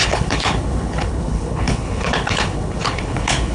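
Oracle cards being drawn from a deck and laid down on a tabletop: a string of short, sharp clicks and taps, in two bunches.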